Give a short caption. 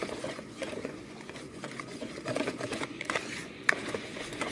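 Wire balloon whisk beating cake batter by hand in a plastic bowl: a rapid, continuous run of clicks as the wires work through the batter and strike the bowl.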